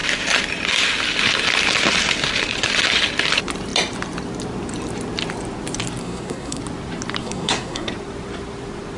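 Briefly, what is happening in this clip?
Kitchen food-prep handling: metal chopsticks and a spoon clicking against a glass bowl, and a seasoning packet crinkling as it is emptied into the bowl.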